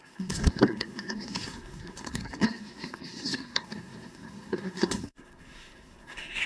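Handling noise: irregular clicks, knocks and scraping of gloved hands working around a steel-mounted hydraulic valve block, with the sharpest knock about half a second in. It stops abruptly about five seconds in, after which only faint rustling remains.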